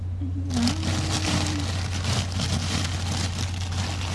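Plastic bags of salad greens rustling and crinkling as a hand handles them in a refrigerator, starting about half a second in, over a steady low hum.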